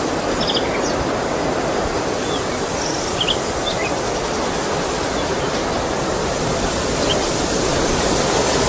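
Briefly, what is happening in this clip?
Steady outdoor ambience with a low, rushing noise, and small birds calling now and then in quick trills of short high notes.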